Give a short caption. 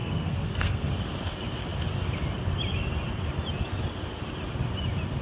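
Outdoor night ambience: a steady low rumble with faint, scattered short chirps of small birds.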